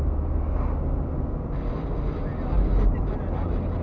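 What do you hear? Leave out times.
Steady low rumble of a car driving, heard inside the cabin: engine and tyre noise on the road.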